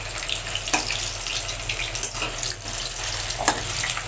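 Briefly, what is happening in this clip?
Whole boiled eggs frying in hot oil in a steel kadai: a steady crackling sizzle, with a couple of sharper clicks.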